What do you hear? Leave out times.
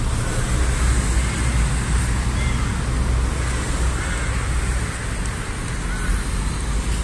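Wind rumbling on the microphone, with birds calling in the background.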